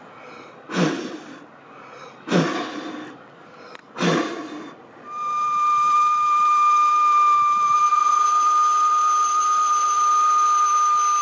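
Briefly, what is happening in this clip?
Aluminium chimney (storm) kettle whistling steadily at the boil over a hiss of steam, the signal that the water is ready.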